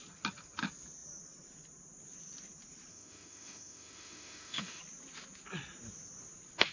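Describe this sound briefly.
Insect chorus shrilling steadily at one high pitch, wavering slightly, with scattered light clicks and knocks over it.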